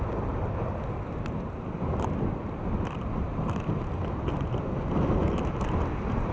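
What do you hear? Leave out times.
Storm wind buffeting the microphone over breaking ocean surf, a loud, steady rumbling roar.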